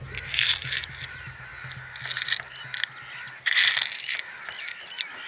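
Crows cawing, several harsh caws in a row, with the loudest about three and a half seconds in.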